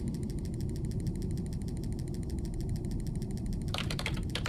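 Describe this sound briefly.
A machine running with a steady low rumble and a fast, even clicking rattle.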